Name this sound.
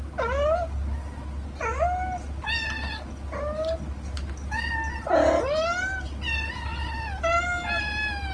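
kitten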